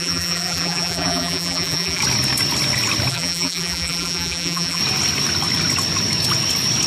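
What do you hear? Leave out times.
Water running and trickling steadily into an outdoor cement fish pond as it is topped up. A thin, steady high-pitched tone runs along with it.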